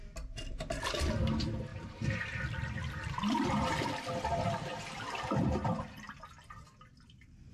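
Toilet flushing: water rushes out of the tank for about six seconds, then dies away.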